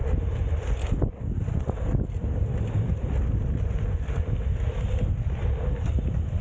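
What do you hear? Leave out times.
Wind rushing over the microphone of a BMX rider's helmet camera as he rides round a dirt BMX track, a steady low rumble.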